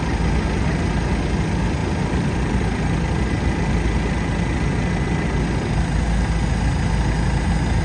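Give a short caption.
Steady, unchanging drone of an aircraft's engine and rushing air, with a few faint steady whining tones above it.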